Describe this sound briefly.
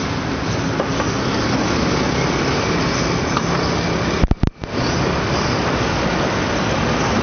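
Steady roadside traffic noise from passing motor vehicles.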